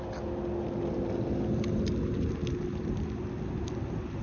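Wheels rolling over an asphalt path, a steady low rumble, with a steady humming note that fades out about three seconds in and a few faint ticks.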